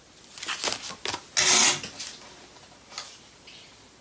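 Paper and cardstock being handled on a craft table: a cluster of short rustles and scrapes about a second in, the loudest a brief scrape about one and a half seconds in, then a few faint ticks.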